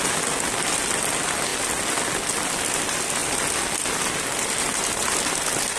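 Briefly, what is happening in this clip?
Steady rain falling, an even hiss with scattered close drop ticks.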